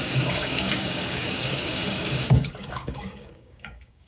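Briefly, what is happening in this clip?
Bathroom sink tap running while water is splashed onto the face to rinse off a face scrub.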